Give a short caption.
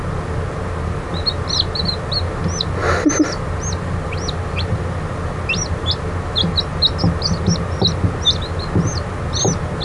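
Day-old chicks peeping.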